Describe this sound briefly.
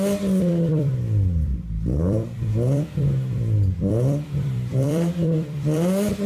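Toyota Vios four-cylinder engine free-revving through an aftermarket full exhaust system.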